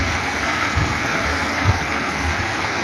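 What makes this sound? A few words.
rain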